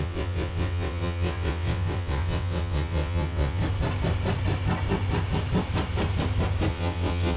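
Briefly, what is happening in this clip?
C11 steam tank locomotive approaching and passing with its train, the exhaust chuffing in a fast, even rhythm and the wheels running on the rails.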